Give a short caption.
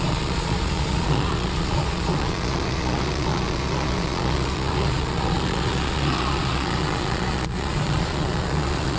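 Fire hose nozzle spraying water into a burning Bobcat skid steer, a steady hiss over the constant drone of a running engine.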